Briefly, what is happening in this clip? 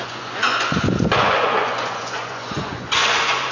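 Steel drain-snake cable being handled and coupled: scraping and rattling of the coiled cable.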